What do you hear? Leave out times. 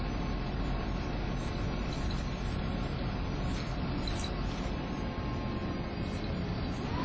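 Alexander Dennis Enviro 300 single-deck bus heard from inside while it drives, its diesel engine and drivetrain running with a whining, vacuum-cleaner-like note, known as hoovering, over a steady rumble, with scattered rattles from the body.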